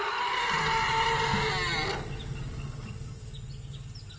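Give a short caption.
African forest elephants calling.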